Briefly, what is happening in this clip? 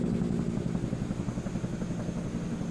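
Helicopter passing overhead.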